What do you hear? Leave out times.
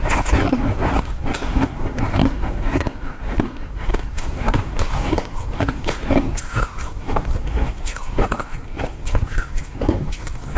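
Balls of frosted white ice being bitten and chewed: a dense, unbroken run of loud crunches and crackles.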